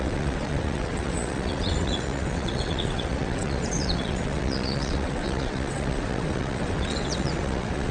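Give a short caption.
River water flowing steadily over a stony shore, with small birds giving short, high chirps now and then.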